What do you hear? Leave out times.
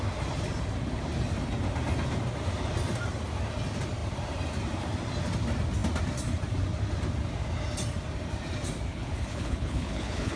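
Double-stack intermodal container train's well cars rolling past at speed: a loud, steady rumble of steel wheels on rail with a continuous clickety-clack of wheels over the rail joints.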